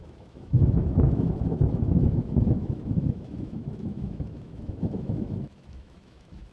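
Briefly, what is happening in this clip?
Thunderstorm: steady rain.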